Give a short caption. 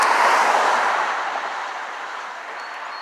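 Sharp metallic clicks and clinks from a lifting strap and rigging being handled on the hoisted lathe.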